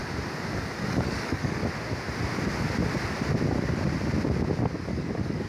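Fraser River rapids rushing steadily, with wind buffeting the microphone.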